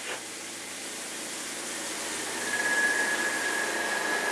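Electric centrifugal juicer's motor spinning up: a whir that builds steadily, with a high whine coming in about two and a half seconds in and holding.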